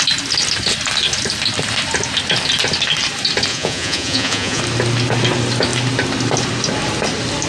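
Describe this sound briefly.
Sliced garlic sizzling and crackling in hot oil in a wok, with irregular sharp pops as it is stirred with a wooden spatula.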